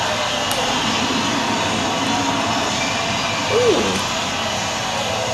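Steady background hum across the room, with a short "ooh" from a child's voice about three and a half seconds in.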